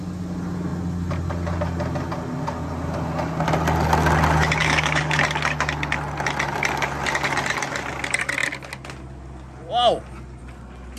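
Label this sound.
rolling balls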